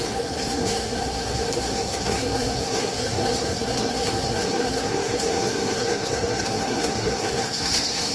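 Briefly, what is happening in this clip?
CNC vertical turning lathe turning a large forged gear blank with a carbide insert: a steady machine-and-cutting noise carrying high steady tones.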